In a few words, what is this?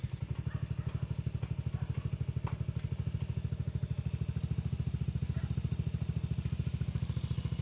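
scooter engine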